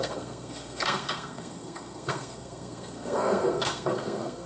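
Kitchen handling sounds: a handful of short knocks and clinks of cookware or utensils, with a brief rustle or scrape about three seconds in.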